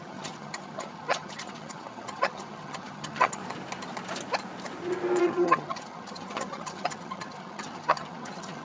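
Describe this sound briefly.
Red-legged partridges pecking grain from a feed bowl: sharp, irregular taps throughout.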